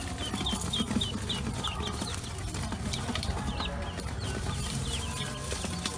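A brood of newly hatched Pekin and black ducklings peeping: a fast run of short, high calls, several a second, overlapping from different birds.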